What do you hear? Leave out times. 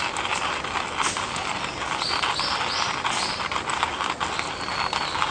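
Wood campfire burning, crackling steadily with many small pops. Runs of two to four short high chirps sound over it several times.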